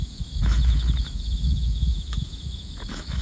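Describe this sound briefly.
Hand-cranked coffee mill grinding beans: uneven crunching and clicking as the crank turns. Under it are a low rumble and a steady high-pitched buzz.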